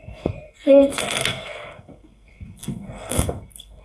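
Small plastic Lego pieces clicking and clattering, in two short bursts, about a second in and about three seconds in.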